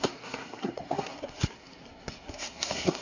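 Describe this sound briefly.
Plastic packing tape being picked at and peeled off a cardboard box, with irregular crackling, tearing and crinkling of the tape and scraping on the cardboard.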